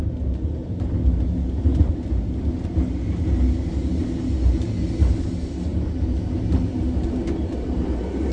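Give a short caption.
Museum tram running along its track: a steady low rumble of wheels on rail, with scattered clicks and rattles throughout.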